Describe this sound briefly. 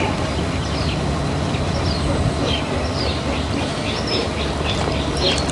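A small dog chewing and licking string cheese close to the microphone, short clicks and smacks scattered through. Birds chirp behind it.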